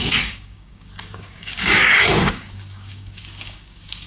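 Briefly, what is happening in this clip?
Masking tape peeled off painted canvas paper strip by strip: a run of ripping pulls.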